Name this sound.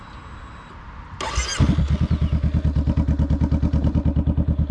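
motorcycle engine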